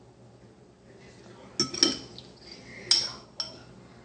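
A metal fork clinking against a ceramic dish: about four short, sharp clinks, two close together near the middle and two more a second or so later.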